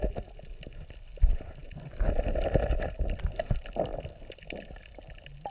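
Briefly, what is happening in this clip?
Muffled underwater water noise picked up by a submerged camera: continuous sloshing and bubbling.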